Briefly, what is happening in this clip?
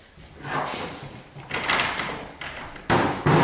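A series of sharp knocks and bangs as the old carbide runners are worked out of a plastic Ski-Doo Pilot 5.7 ski. A few scattered knocks come first.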